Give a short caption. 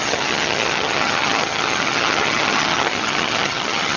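Tyres hissing on a wet road as traffic passes, over steady rainfall.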